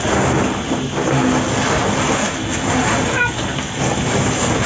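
Dried seaweed being stuffed and pressed down by hand into a woven plastic sack: a continuous crackling rustle of the dry, brittle fronds against the stiff sack, with scattered crunches.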